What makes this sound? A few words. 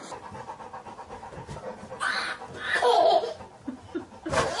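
laughter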